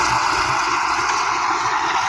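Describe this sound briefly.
Farm tractor's diesel engine running steadily as it pulls a rotary tiller through the soil, with a dense churning noise over the engine hum. It grows fainter as the tractor moves away.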